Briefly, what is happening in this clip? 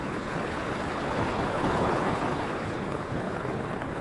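Wind rushing over the microphone of a paraglider's camera in flight: a loud, steady rush of airflow that swells and eases a little from time to time.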